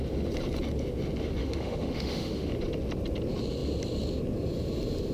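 Steady wind noise buffeting the microphone, with faint small clicks and rustles of hands working a hook free from a small bass's mouth.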